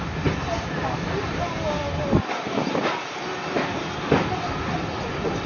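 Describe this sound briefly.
Heritage steam train carriage running along the rails: a steady rumble with scattered clicks from the wheels.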